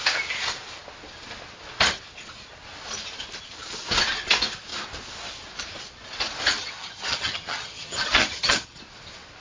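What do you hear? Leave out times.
Metal-framed folding lounge chair being unfolded and set down: irregular clicks, clanks and rattles of the frame, with rustling of straw underfoot.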